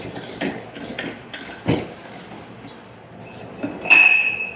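A ratchet wrench and socket click and rattle in short strokes as the outer piston of a metal diaphragm pump is loosened. About four seconds in comes a sharp metal clink that rings briefly.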